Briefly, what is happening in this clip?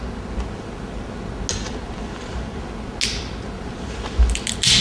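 Metal nutcracker cracking a nut: a few separate light clicks.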